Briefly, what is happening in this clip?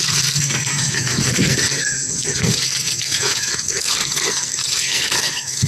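Leafy green plants being picked by hand: stems snapping and leaves tearing and rustling in short, irregular clicks, faint.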